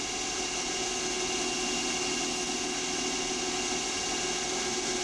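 Small CNC lathe running steadily with its spindle turning, a constant mix of whine and hiss as the tool grooves a Delrin part.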